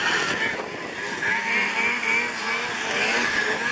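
Several snowmobile engines racing at high revs, their overlapping pitches rising and falling as the throttles open and close.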